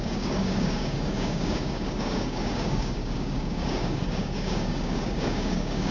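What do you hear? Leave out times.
Hurricane-force tropical cyclone wind and heavy rain lashing a car, a continuous loud rush of wind and rain.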